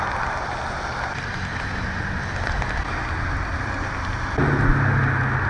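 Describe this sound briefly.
Steady outdoor noise of wind on the microphone.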